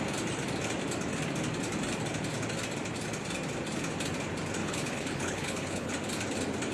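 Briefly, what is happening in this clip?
Steady machine noise of factory machinery running, with a few faint ticks.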